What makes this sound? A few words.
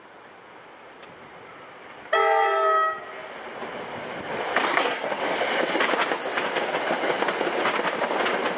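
train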